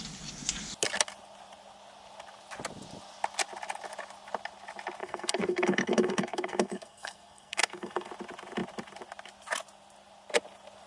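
Scattered sharp plastic clicks and knocks as a VW T4 door pull handle is pressed and clipped onto the plastic door card, with a denser stretch of rubbing and clicking about five and a half seconds in.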